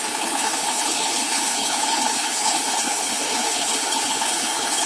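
A steady, even rushing hiss with no separate knocks or tones, strongest in the low-middle range.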